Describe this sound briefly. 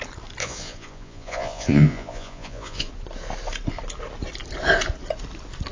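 Close-miked eating sounds of rice and lamb curry being eaten by hand.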